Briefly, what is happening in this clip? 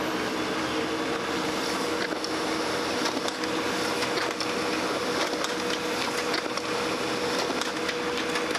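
Brother laser printer running through print cycles.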